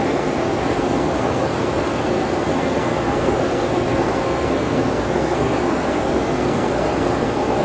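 Steady, loud mechanical drone of running industrial machinery, an even noise with a few faint steady hum tones and no break.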